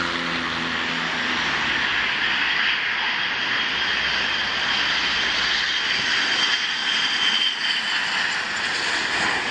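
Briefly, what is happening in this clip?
Boeing 737-200 Advanced's Pratt & Whitney JT8D turbofans on landing approach: a loud, steady jet noise whose low tones slide down in pitch as the airliner passes.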